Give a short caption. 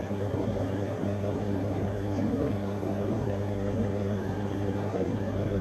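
Steady hum inside a stopped Akita Shinkansen Komachi (E3-series) passenger car, its onboard equipment running, with a constant low drone.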